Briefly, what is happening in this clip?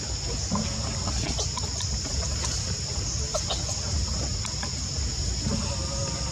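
Steady, high-pitched drone of insects.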